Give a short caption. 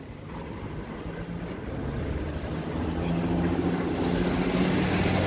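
A motor vehicle passes along the street.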